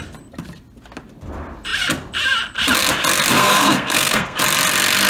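Cordless drill run in bursts into wooden framing: a few short spurts, then two long runs in the second half, the motor pitch wavering under load.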